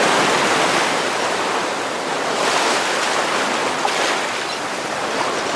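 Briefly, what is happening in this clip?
Gentle sea waves washing in.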